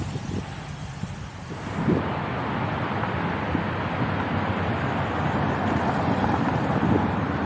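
Wind rushing over the microphone of a camera on a moving bicycle, a steady rushing noise that jumps louder about one and a half seconds in and stays up.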